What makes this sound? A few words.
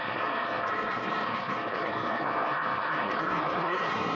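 traffic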